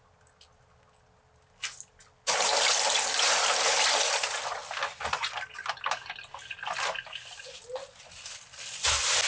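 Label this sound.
water tap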